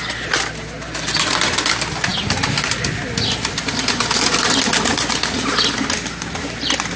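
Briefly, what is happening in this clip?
A flock of Van pigeons cooing, with wings flapping as birds land and move about on the ground.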